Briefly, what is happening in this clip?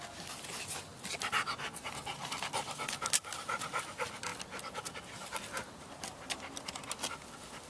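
Dog panting and sniffing hard with its nose down among the rocks of a stone wall, close to the microphone, as it tracks a small animal hidden inside, which the owner takes for a toad.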